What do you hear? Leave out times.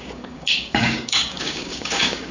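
Close-miked wet chewing and lip smacking while eating sauce-soaked boiled corn on the cob: irregular clicky mouth sounds.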